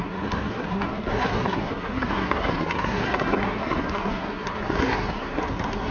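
E-bike riding along an unpaved forest track: tyres rolling with scattered small ticks from the ground, a faint steady hum, and wind on the microphone.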